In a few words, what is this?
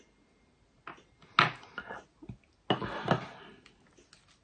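playing cards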